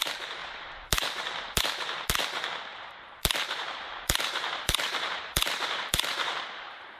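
Uzi 9mm short-barreled rifle fired in slow, single shots, nine in all, spaced about half a second to a second apart, each crack followed by a short fading echo.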